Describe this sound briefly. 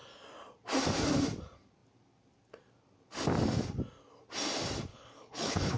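Five short, loud puffs of breath blown on a forkful of ramen noodles to cool them.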